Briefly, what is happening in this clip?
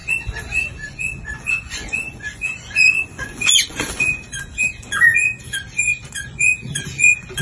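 Male eastern rosella singing.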